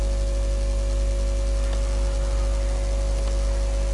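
Low, steady electrical hum with a faint steady tone above it: background noise of a microphone recording. There is a brief faint high tick right at the start.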